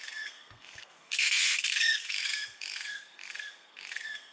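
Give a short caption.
Kākā (New Zealand forest parrots) calling overhead in three runs of harsh, squawking calls. Each run is a quick series of about eight notes that starts loud and fades away.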